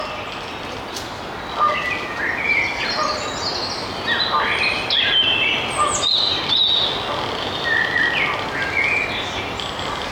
Soundscapes > Nature
Chestnut Wood Dawn Chorus
Dawn chorus recorded on 25/04/2025. Time represented is from about 05:10 to 06:40, with sunrise being 05:51 on this day (all times BST). The recording has been edited to remove the worst of the aircraft and road noise. It is, therefore, shorter than the times above would suggest. Creaking of trees as they move in the breeze can be heard as well as many birds. The footsteps that can be heard, particularly at the end are not me as I wasn't there! These may be muntjac, which do occur in the area. The location is an area of woodland in a nature reserve operated by Essex Wildlife Trust that is adjacent to Hanningfield reservoir, Essex, UK.
bird, birds, birdsong, dawn, dawn-chorus, field-recording, morning, nature, reservoir, spring, woodland